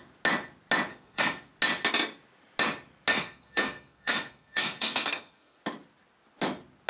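Hand hammer striking a red-hot 1084 steel knife blank on an anvil, about two blows a second. Each blow is a sharp clank with a brief ring, and some are followed at once by a lighter tap. There is a short pause near the end, then two more blows.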